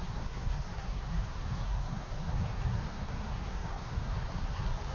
Moorlinse, Berlin Buch - near the pond, ambience
10:19 Moorlinse, Berlin Buch
Deutschland, 24 December